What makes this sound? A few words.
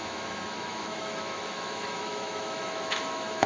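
lathe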